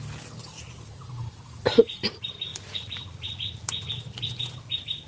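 Bird chirping: a quick run of short, high chirps repeated several times a second, starting about two seconds in. A couple of sharp clicks come just before, about one and a half seconds in.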